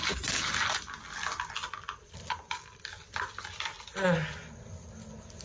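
Rustling of plastic packaging, then a few sharp metallic clinks as a Cuban link chain is handled.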